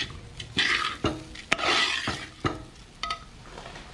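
A long-handled metal spatula is stirring and scraping rice through a large metal pot, in repeated strokes about two a second with sharp clinks of metal on metal. The strokes ease off near the end.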